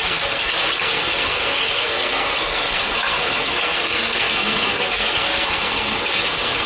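Kitchen faucet running steadily into a stainless steel sink.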